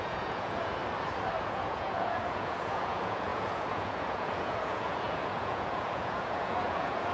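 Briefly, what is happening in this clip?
Ballpark crowd chatter.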